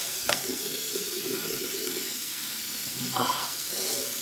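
Bathroom sink faucet running steadily, water splashing into the basin. A sharp click comes about half a second in, and a brief vocal sound about three seconds in.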